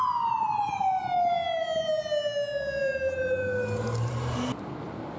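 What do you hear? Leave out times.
Police motorcycle siren sounding one wail over street traffic noise.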